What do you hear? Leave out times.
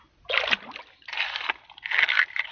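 A hand sloshing and splashing through shallow stream water in irregular bursts, and a toy truck being pulled out from among wet stones.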